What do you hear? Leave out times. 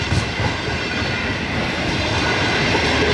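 Chinese-built long-distance passenger train passing close by, its coaches rolling and clattering over the rail joints, with a steady high-pitched tone running through the noise.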